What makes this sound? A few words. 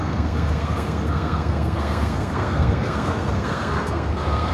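traffic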